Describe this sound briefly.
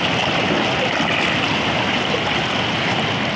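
Shallow sea water washing and lapping around rocks along a rocky shore, a steady wash of water noise.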